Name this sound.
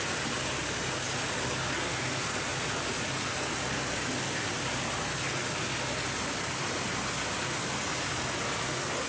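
pouring water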